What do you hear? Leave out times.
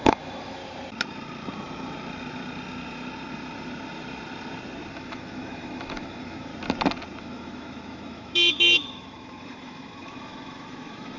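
A motorcycle riding through traffic: steady engine and road noise throughout.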